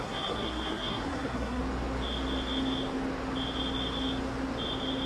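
A steady low hum over a noisy background, with a high-pitched beep-like tone repeating about five times, each lasting most of a second, at slightly uneven gaps of around a second.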